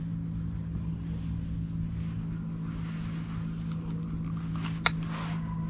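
A vehicle engine idling with a steady low hum. About five seconds in there is a single sharp click, followed by a brief hiss.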